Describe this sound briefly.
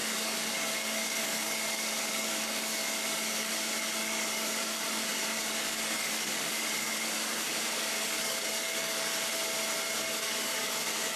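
ILIFE V5S robot vacuum running: a steady whir of its suction fan and brushes.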